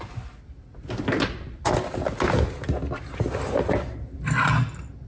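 Paper cards and a plastic envelope being handled on a tabletop: scattered light clicks and rustles. Near the end, one ring of a desk call bell.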